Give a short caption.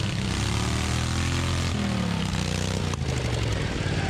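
Small garden tractor engines running under load on a rough trail.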